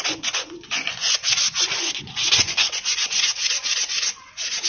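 Sandpaper rubbed by hand in quick back-and-forth strokes along a steel bolt, a cut-down vehicle center bolt being smoothed to serve as a motorcycle swing-arm axle.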